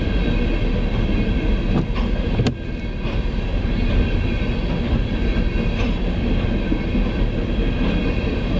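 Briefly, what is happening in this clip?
Loaded coal hopper cars rolling slowly past, a continuous low rumble of steel wheels on rail, with steady high ringing tones over it. Heard from inside a car.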